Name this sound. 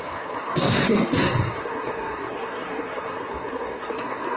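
cough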